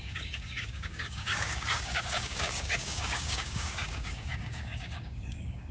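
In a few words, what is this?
dog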